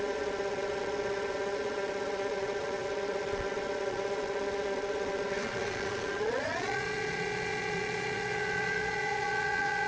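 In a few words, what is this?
CNC lathe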